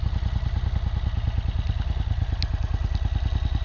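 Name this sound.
motorcycle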